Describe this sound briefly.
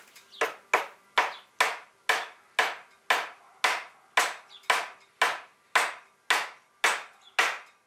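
Mallet tapping a wooden table frame piece down onto freshly glued dowels in the leg tops, driving the joint home.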